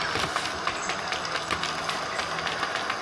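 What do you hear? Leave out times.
Small birds chirping from a cat-entertainment video through a tablet's small speaker, with frequent light clicks and taps as a cat's paw strikes the tablet screen.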